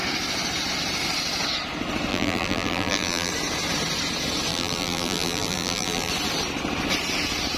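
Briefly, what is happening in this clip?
Homemade table-mounted circular saw ripping waru wood into battens.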